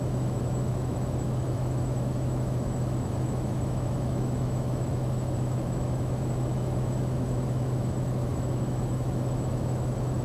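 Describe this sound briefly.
Cessna 208 Caravan's PT6A turboprop engine and propeller droning steadily inside the cockpit in level flight: a constant low hum over a steady rushing noise, with a thin high whine.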